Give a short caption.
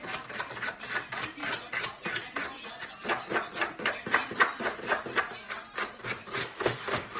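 A Pomeranian digging under a blanket, its claws scratching rapidly and unevenly at the blanket and foam floor mat: the nesting digging of a dog in labour.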